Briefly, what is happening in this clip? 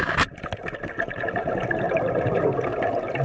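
Underwater ambience.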